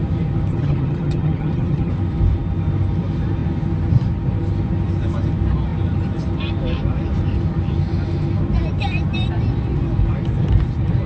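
Airliner cabin noise while taxiing after landing: a steady low rumble from the idling engines, with a few constant hums running through it. Faint, indistinct passenger voices are heard now and then.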